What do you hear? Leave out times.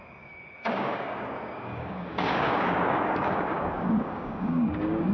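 Small foam indoor RC plane crashing onto a gym floor.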